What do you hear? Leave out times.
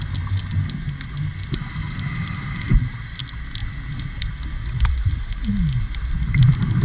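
Scuba diver breathing underwater: a short regulator hiss on each inhale.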